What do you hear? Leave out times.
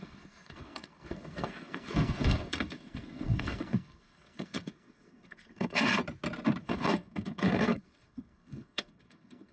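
Thin, heat-warped titanium panels of a portable folding wood stove being fitted together by hand: irregular metallic scraping, clicking and clattering in short spells separated by quieter pauses.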